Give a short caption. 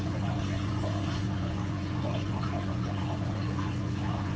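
Aquarium equipment humming steadily, with water moving in the tank.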